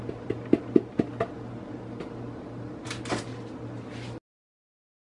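About half a dozen light knocks in the first second and a half as mixing bowls are handled and set down on a kitchen counter, then a short scraping rustle about three seconds in, over a faint steady hum. The sound cuts to dead silence for the last second.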